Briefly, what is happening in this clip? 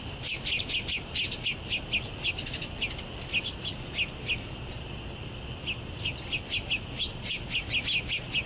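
Small songbirds giving quick runs of short, high chip notes throughout, over a steady high-pitched insect trill.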